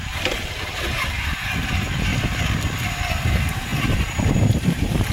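Traxxas TRX-4 RC crawler's small electric motor and geared drivetrain whirring, with its tyres scraping and clicking over rock.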